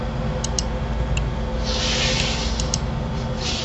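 A computer mouse clicking faintly a handful of times at irregular moments, over a steady low hum, with two soft hissing swishes about two seconds in and near the end.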